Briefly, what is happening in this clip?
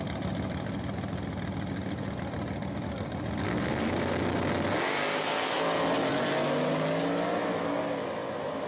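Nitrous drag-race car engines idle at the starting line.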